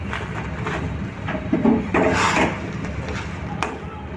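Metal spatula scraping and stirring boiled broken wheat (dalia) in a non-stick kadai, a few separate strokes, with a sharp click about three and a half seconds in.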